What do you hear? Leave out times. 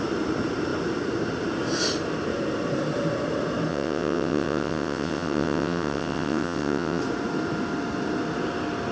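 Daegu Metro Line 2 subway train running through a tunnel, heard from inside the train: a steady rumble of wheels on rail.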